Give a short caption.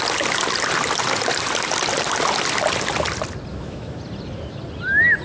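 Small birds calling with short, quick chirps, on and off.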